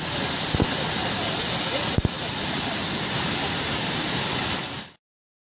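Waterfall pouring down a rock face into a pool: a steady rushing hiss, with two brief knocks about a half and one and a half seconds in, cutting off suddenly about four and a half seconds in.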